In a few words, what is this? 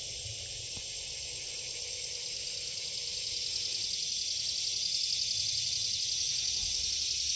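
insects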